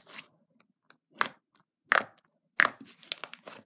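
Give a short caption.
Thick, glossy slime being pressed and poked by hand, giving irregular sharp pops and crackles.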